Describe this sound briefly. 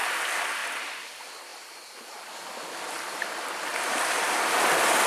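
Small Mediterranean waves washing up a pebble beach and rolling over the stones.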